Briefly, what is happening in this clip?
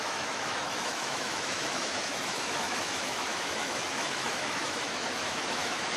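A steady, even rain-like hiss, with the tail of a held sung note fading out in the first moment.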